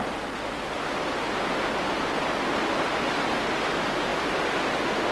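Steady, even rushing of a wide braided river, with no distinct events.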